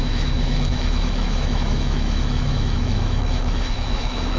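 A boat's engine running steadily under a broad rush of wind and water.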